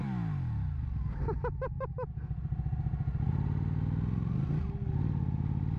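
Ducati Panigale's V-twin engine with revs falling as the bike slows, then running steadily at low revs. About one and a half seconds in there is a quick run of about five short chirps.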